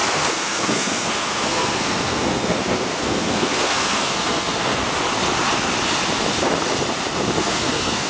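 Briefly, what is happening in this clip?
North Sea waves breaking and washing up against a sea wall in a steady rush of surf, with wind buffeting the microphone.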